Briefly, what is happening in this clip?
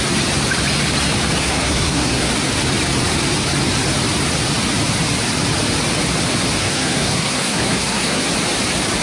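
Istobal M'NEX 22 rollover car wash running, with water spraying over a foam-covered car in a steady rushing hiss.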